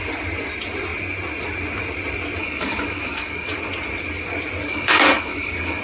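Pişi dough frying in a pan of hot oil, a steady sizzle. About five seconds in there is a sharp double clatter as metal tongs are set down on a wooden board.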